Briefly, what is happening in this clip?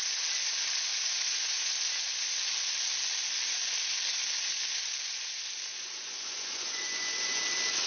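Steak frying in hot oil in a cast iron skillet.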